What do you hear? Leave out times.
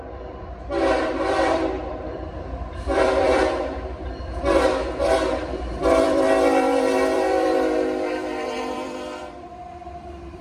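CSX diesel freight locomotive's air horn sounding a playful string of about half a dozen blasts of different lengths.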